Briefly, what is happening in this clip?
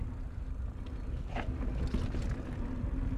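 Mountain bike ridden over rough trail, with frequent sharp knocks and rattles from the bike and a faint steady hum.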